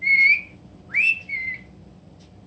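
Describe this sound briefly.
Blue-headed pionus parrot whistling.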